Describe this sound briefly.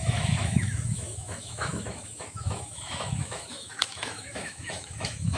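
A young macaque handling and chewing papaya leaves: soft leaf rustling and tearing with scattered light clicks, at a low level.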